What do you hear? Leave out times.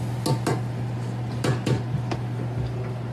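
A kitchen utensil and dishes clinking and knocking: a handful of sharp clinks and taps against a glass baking dish and plate.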